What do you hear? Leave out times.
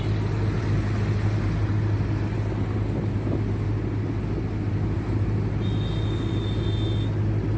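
Steady engine and road rumble inside a moving taxi, with a constant low drone. A brief high-pitched beep sounds late on.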